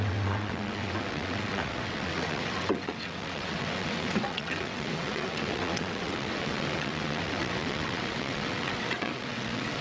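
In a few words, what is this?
hand tools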